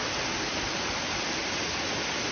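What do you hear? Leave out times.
Heavy rain falling steadily: an even hiss.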